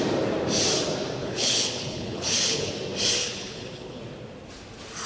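Four short, sharp, hissing breaths less than a second apart, as a deadlifter bent over the bar braces himself before the pull.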